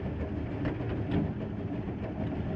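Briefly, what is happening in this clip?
Small narrow-gauge 0-6-0 well tank steam locomotive running along the track: a steady rumble of wheels on rail with scattered clicks over the rail joints.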